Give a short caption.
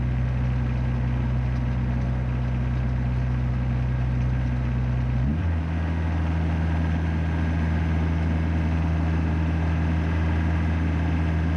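Kubota R1-301 combine's diesel engine idling steadily.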